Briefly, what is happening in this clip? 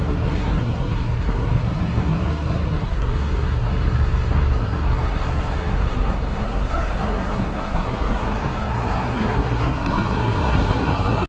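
City street traffic: cars and other vehicles running and passing on the road, a steady rumble of engines and tyres.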